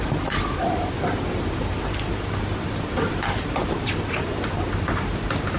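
Cockatiels' beaks picking at a seed-stuffed broccoli stalk and bell pepper on wood-shaving litter: faint, irregular clicks and rustles, the sharpest about half a second in.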